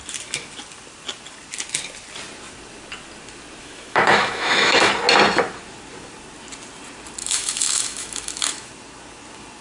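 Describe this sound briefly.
Eating at a table: a few light clicks of a fork on a plate.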